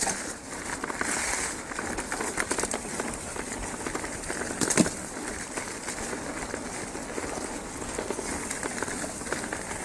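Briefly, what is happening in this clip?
Mountain bike rolling fast down a leaf-covered forest trail: a steady crackling rattle of tyres over dry fallen leaves and the bike shaking over the ground.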